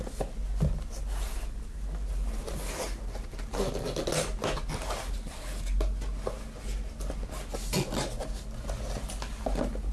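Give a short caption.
Cardboard box set and its contents being unpacked by hand: sharp taps and knocks as card and items meet a wooden tabletop, with rustling and sliding of card, paper and fabric. A steady low hum runs underneath.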